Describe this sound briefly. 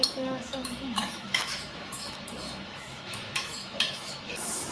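A spoon scraping and knocking against a non-stick pot and a steel plate as cooked instant noodles are served out, a run of irregular clinks and scrapes.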